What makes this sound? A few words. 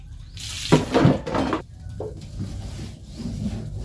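wok frying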